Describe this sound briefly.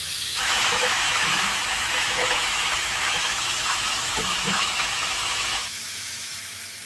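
Soaked konjac noodles sizzling in hot cooking oil in a frying pan, stirred with chopsticks.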